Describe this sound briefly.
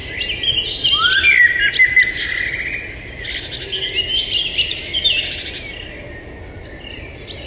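Several birds chirping and singing at once: a busy chorus of short high calls and rising chirps.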